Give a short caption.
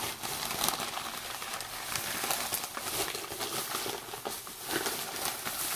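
Paper crinkling and rustling continuously, with many small crackles, as an item is handled and unwrapped from white paper.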